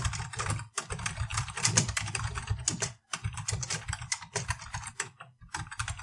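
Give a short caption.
Typing on a computer keyboard.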